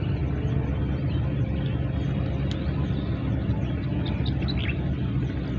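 A steady low engine drone, with a few faint bird chirps about halfway through and near the end.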